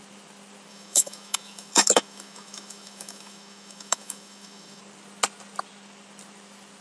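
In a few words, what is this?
computer keyboard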